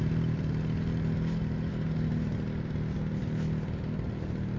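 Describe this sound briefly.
Suzuki LT50 youth quad's small two-stroke engine running at low speed while the quad is ridden, its note rising and falling with small changes of throttle.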